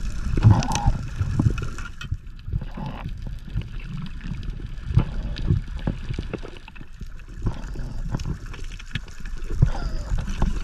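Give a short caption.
Muffled underwater sound while free diving, picked up through the camera housing: irregular low knocks and gurgling water, with a few sharp clicks.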